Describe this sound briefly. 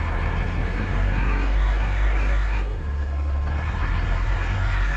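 Sanderson Teleporter 725 telehandler's diesel engine idling steadily.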